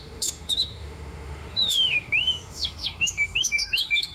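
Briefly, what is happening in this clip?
Orange-headed thrush singing: a long run of varied, rapid whistled phrases broken by short pauses.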